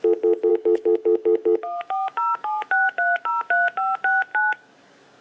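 Panasonic cordless phone on speakerphone calling back a number from caller ID. A quick stutter of about eight low two-note beeps, like a stuttered dial tone, is followed by eleven touch-tone (DTMF) digits that match the number 1-407-630-3569.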